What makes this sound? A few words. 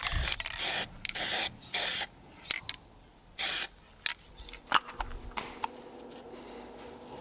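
angle grinder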